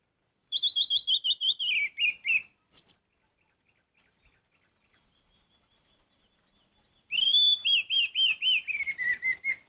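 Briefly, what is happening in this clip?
Orange-headed thrush singing.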